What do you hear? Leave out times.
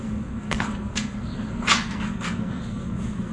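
Footsteps, scuffs and landings of a parkour runner on hard ground: a scattered string of short knocks over a steady low rumble.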